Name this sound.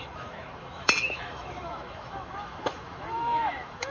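baseball bat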